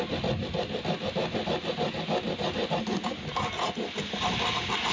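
A hacksaw blade sawing through a plastic toothbrush handle, rasping most strongly in the second half. Underneath, a motor runs steadily with a fast, even pulse.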